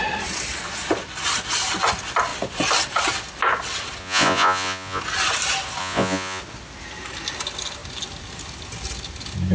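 A dryer lint brush scrubbing inside the composite runners of a Hemi 5.7 intake manifold soaking in a tub of cleaning solution. It makes irregular scraping, knocking and wet swishing, busiest for the first six seconds or so and quieter after.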